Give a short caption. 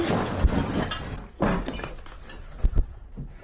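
Irregular knocks and clatter of building rubble, with several louder bangs.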